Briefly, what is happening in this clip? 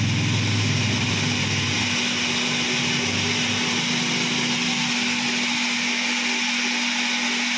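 Electric pumps of a running reverse-osmosis water plant, a steady hum with a constant tone over an even whirring hiss.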